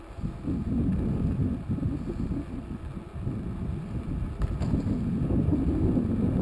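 Wind buffeting the microphone of a camera on a moving bicycle: a dense low rumble that gets gradually louder.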